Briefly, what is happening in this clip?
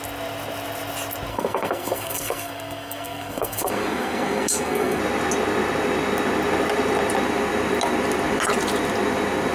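Teriyaki chicken sizzling in a frying pan, turned in the sauce with tongs.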